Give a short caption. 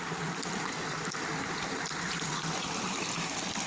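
Small stream running, a steady rush of flowing water.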